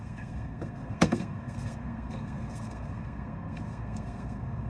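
A single sharp knock about a second in, then a few faint clicks, over a low steady hum. These come from handling steel pieces while fitting steel tube framing.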